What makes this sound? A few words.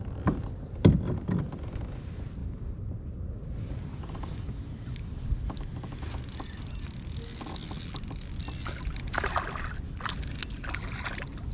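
fishing reel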